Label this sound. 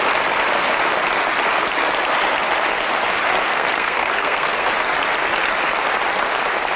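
audience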